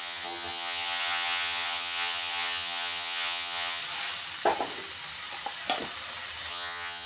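Parboiled cauliflower florets sizzling as they fry in oil in a pan. The sizzle swells while the pan is tossed, and two sharp knocks follow, a little after halfway and about a second later.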